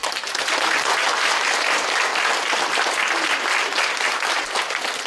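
Audience applauding, many hands clapping at once, thinning out and fading near the end.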